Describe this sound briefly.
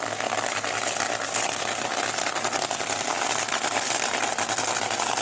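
Top Fuel dragster engine idling.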